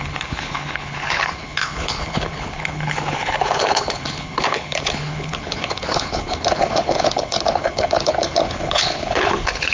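Metal hand tools and fasteners clicking, clinking and knocking while an engine cover is unscrewed to reach the ignition coils, an irregular run of sharp clicks. A low steady hum runs under the first half and stops about five and a half seconds in.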